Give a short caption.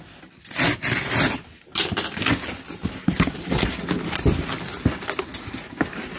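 Cardboard shipping box being unpacked by hand: packing tape slit and torn open with a utility knife, flaps pulled back, and smaller cardboard boxes inside shuffled and lifted out. The result is irregular scraping, rustling and tearing of cardboard with scattered light knocks.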